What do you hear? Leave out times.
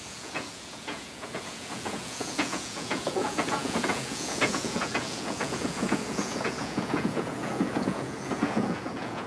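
Caledonian Railway 812 Class 0-6-0 steam locomotive No. 828 running past: a rhythmic clatter of wheels and motion over the rails with a hiss of steam.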